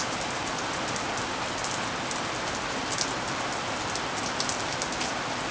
Poznan, balcony - railing bell
rain bouncing of the balcony railing adding subtle bell sounds to the rainstorm noise.